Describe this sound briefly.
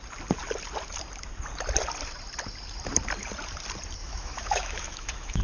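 Kayak paddle strokes from an inflatable kayak: soft splashes and water dripping off the blades.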